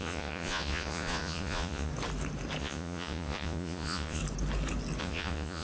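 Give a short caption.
Close-miked chewing of a Vietnamese fresh spring roll, with crisp lettuce and herbs in rice paper crunching in many small, irregular crunches and clicks.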